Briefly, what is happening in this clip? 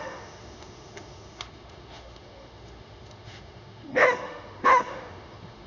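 Beagle barking at a cat.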